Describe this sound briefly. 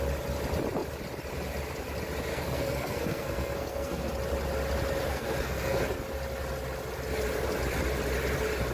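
Open-top tour jeep's engine running steadily as it drives along the road, heard from on board.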